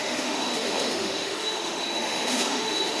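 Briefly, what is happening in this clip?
Upright bagless vacuum cleaner running on carpet: a steady motor hum with a high whine, swelling and easing as it is pushed back and forth. Now and then small bits of debris crunch and crackle as they are sucked up.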